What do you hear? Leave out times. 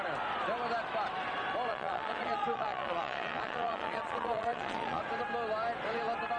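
Hockey arena crowd: many voices talking and calling out at once in a steady, unbroken din.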